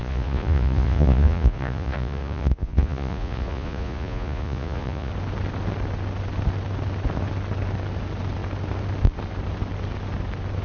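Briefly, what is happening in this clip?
Steady hiss and low hum of an old optical film soundtrack.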